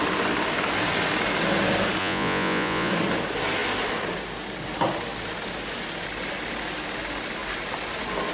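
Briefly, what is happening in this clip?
Factory floor noise: a dense, steady din of running machinery with scattered knocks.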